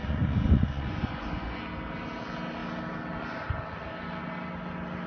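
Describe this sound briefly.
Paramotor engine running steadily at an even pitch.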